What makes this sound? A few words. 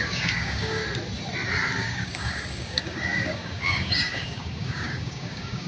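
animal calls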